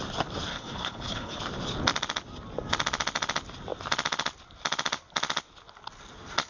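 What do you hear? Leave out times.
Airsoft rifle firing.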